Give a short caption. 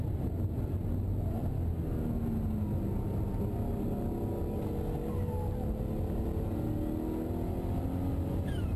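Ruf CTR twin-turbo flat-six heard from inside the cabin, pulling hard and revving up through the gears, its pitch climbing several times and dropping back at each upshift, over steady road and wind noise.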